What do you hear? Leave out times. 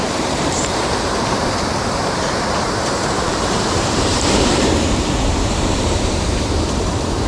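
Heavy ocean surf breaking on and washing over shoreline rocks.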